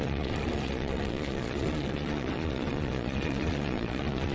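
An automatic car wash spraying water over a car, heard from inside the cabin as a steady rushing rumble with a fine patter of spray on the windshield.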